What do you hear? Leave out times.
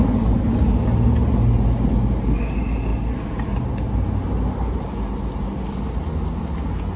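Steady low engine hum heard from inside a car's cabin.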